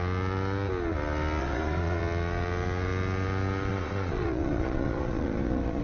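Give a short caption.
Yamaha R3's parallel-twin engine under way, its pitch climbing through the gears and dropping sharply at each upshift.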